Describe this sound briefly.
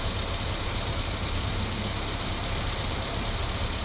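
Renault 103-54 tractor pulling a Fahr M60T trailed combine through barley, its engine and the combine running steadily with a continuous low drone.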